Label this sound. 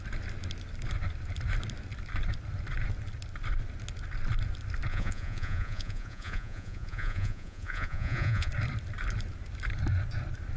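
ski steps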